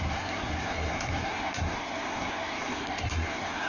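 A few scattered keystrokes on a computer keyboard, separate sharp clicks at uneven intervals over a low steady hum.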